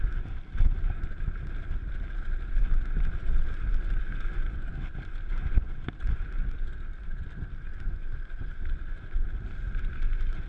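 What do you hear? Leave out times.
Mountain bike rolling fast down a dirt and gravel trail: steady tyre and drivetrain noise with heavy wind buffeting on the microphone and scattered knocks as the bike hits bumps.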